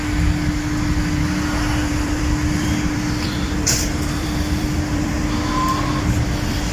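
Outdoor background noise: a steady low rumble with a constant hum underneath, and a few faint brief clicks.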